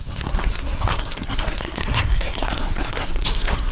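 Wind buffeting the camera microphone in a steady low rumble, with a rapid, irregular crackling over it.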